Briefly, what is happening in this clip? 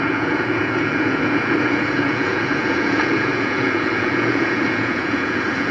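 Steady rumble and rolling noise of a freight train's cars passing over a street grade crossing.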